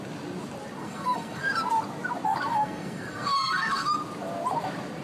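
Australian magpies singing in short, gliding, warbling phrases, loudest about three and a half seconds in, over steady low background noise.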